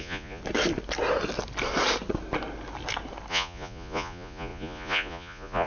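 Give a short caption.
Close-miked eating of sticky rice dumplings (zongzi): steady chewing and crunching, with many short wet mouth clicks and smacks.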